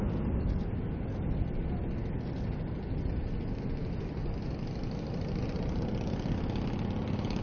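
Jet engines of Air Force One, a Boeing 747 (VC-25A), at takeoff thrust as it lifts off and climbs away: a steady, loud, low rumble of jet noise.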